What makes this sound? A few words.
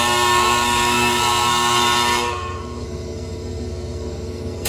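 departure bell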